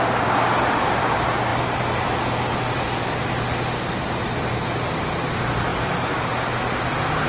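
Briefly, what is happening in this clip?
Freight train of tank cars and boxcars rolling across a steel truss bridge: a continuous rumble of wheels on rail that swells and eases a few times as the cars pass.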